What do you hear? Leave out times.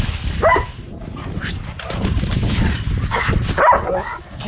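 Wind rushing over the microphone during a dog-sled run.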